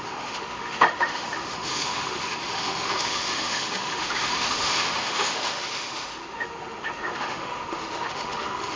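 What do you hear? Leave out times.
JCB backhoe loader's diesel engine running steadily while its backhoe bucket drags and breaks up demolition rubble, with crashing and scraping of debris and a few sharp knocks.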